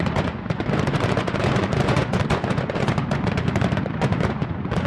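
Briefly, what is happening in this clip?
Fireworks grand finale: a loud barrage of aerial shells bursting in rapid, overlapping succession.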